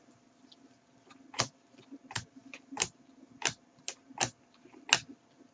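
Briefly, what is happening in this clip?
Stack of chrome baseball cards being flipped through by gloved hands.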